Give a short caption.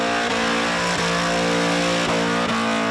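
Supercharged Holden Commodore engine held at high revs through a burnout, the rear tyres spinning and squealing on the pad.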